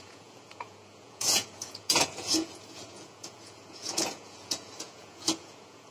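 Wire-mesh frying strainer knocking and clinking against the rim of a metal kadai as fried momos are scooped from the oil, a series of sharp taps with the loudest cluster about one and a half seconds in and lighter ones after.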